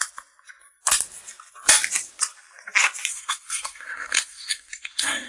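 Small cardboard box and plastic packaging being opened by hand: a few sharp snaps and cracks, the loudest about two seconds in, then crinkling plastic.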